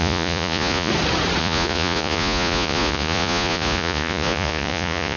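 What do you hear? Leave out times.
Steady hiss of running and falling water.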